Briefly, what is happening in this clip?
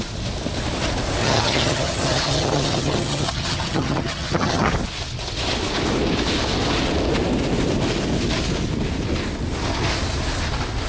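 Wind rushing over an action camera's microphone while riding downhill on a snowboard, mixed with the board scraping and carving over snow.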